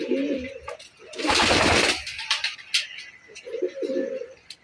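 Domestic pigeons cooing, with a loud rustling burst of noise lasting over half a second about one and a half seconds in, and a few sharp clicks after it.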